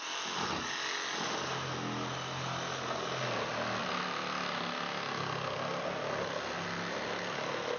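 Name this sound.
power tool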